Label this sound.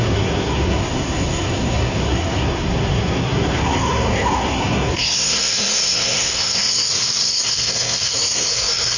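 angle grinder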